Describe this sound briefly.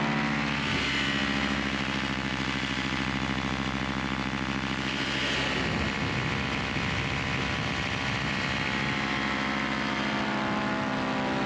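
Top 80 single-cylinder two-stroke paramotor engine running in flight, driving the propeller with a steady drone.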